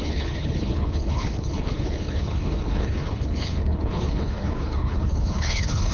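Spinning reel being cranked by hand, its gears turning steadily as line is wound in, over a steady low rumble.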